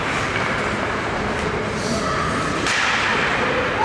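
Indoor ice hockey game: steady rink noise of skates, sticks and spectators, with a single sharp crack of a shot about three seconds in, followed by louder shouting as a goal is scored.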